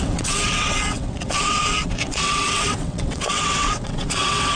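Electric precision screwdriver whirring in several short runs, each a steady whine lasting under a second, with small clicks between, as it backs out the tiny screws holding the lower loudspeaker plate of a smartphone.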